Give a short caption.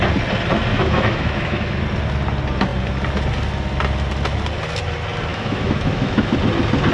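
Crawler dozer running and working through brush and debris.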